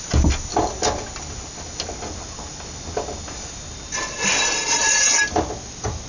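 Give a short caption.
Large nut on a Harley-Davidson Dyna being turned off its shaft with a breaker bar and socket, coming off crunchy: short rasping, grinding spells as it turns, between clicks of the tool.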